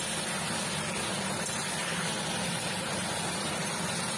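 Mutton curry frying and sizzling steadily in a wok, stirred with a metal spatula, with a faint click or two from the spatula.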